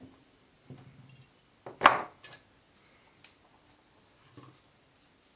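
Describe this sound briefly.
Copper boiler parts and small tools being handled and set down on a workbench: a few light metallic knocks and clinks.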